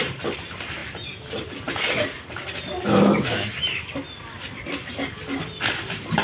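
Cats and puppies eating from plates, with irregular clicks and ticks of chewing and food on the plates, a short animal call about three seconds in, and one sharp knock near the end.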